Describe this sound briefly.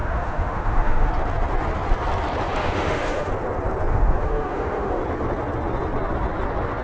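Boeing 737-800 airliner running, a steady dense rumble of jet engine and air noise.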